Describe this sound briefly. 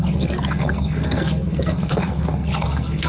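Water dripping and splashing around a small fishing boat, with many small irregular ticks and clicks, over a steady low hum.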